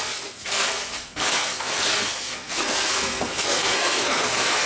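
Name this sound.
paper rustling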